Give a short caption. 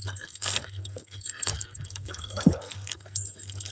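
Footsteps walking over soft dry beach sand: a continuous run of small irregular scuffs and crunches, over a steady low hum.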